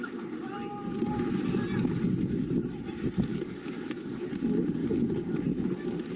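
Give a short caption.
Wind and rain noise buffeting an outdoor camera microphone in wet weather: a rough, uneven low rumble that surges in gusts, with faint calls from voices on a football pitch underneath.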